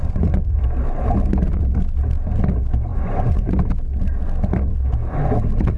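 Racing rowing shell under way: a steady low rumble of wind and water on the boat-mounted microphone, with repeated sharp clunks of the oars working in their oarlocks and swells of water noise with each stroke.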